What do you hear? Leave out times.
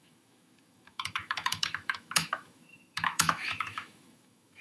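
Typing on a computer keyboard.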